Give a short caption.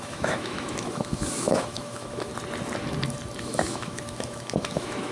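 Maltese mother dog licking and nuzzling her newborn puppy.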